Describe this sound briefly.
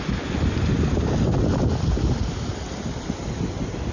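Wind buffeting the microphone.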